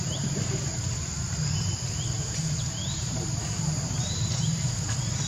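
Steady high-pitched drone of insects such as crickets or cicadas, with a low steady hum beneath and short rising chirps now and then.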